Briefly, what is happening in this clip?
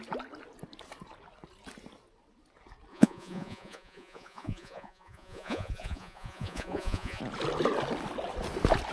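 Paddling an inflatable kayak.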